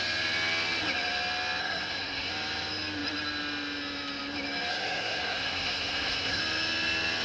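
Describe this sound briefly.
Radical SR3's motorcycle-derived four-cylinder engine at racing speed, heard onboard, its note climbing through the gears with a sudden drop at each upshift and falling away under braking.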